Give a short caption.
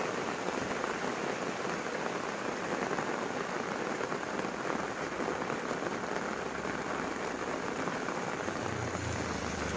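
Heavy rain pouring steadily on leaves, ground and an umbrella overhead.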